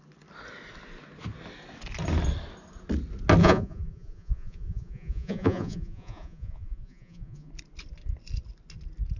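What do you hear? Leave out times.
Handling noises while a caught largemouth bass is landed: light metallic clicking and rattling throughout.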